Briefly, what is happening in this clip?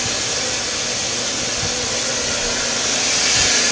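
Upright vacuum cleaner running steadily over carpet.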